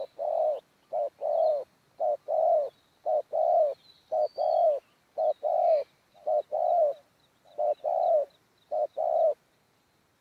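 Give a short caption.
Spotted dove cooing.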